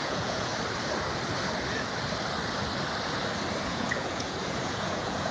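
River rapids rushing over and between boulders: a steady, even rush of whitewater.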